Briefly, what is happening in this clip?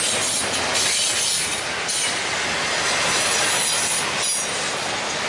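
Norfolk Southern train cars rolling past at steady speed: continuous rumble of steel wheels on rail with a few clacks and a faint high-pitched wheel squeal.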